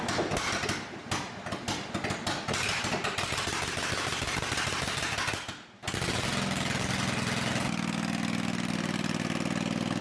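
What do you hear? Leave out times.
Kohler Command 22.5 hp V-twin engine on a Simplicity garden tractor firing unevenly in fits.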